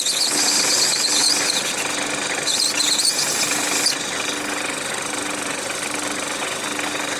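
Small lathe running steadily with a low hum that pulses about once a second. A high, wavering squeal comes from the cutting tool on the spinning workpiece, stops about one and a half seconds in, and returns briefly for about a second and a half.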